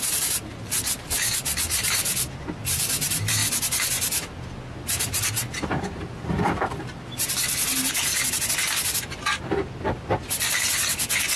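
Rust-Oleum Bright Coat metallic aluminum aerosol spray paint hissing from the can's nozzle in repeated bursts of up to about two seconds, with short pauses between them. There is a brief knock about six and a half seconds in.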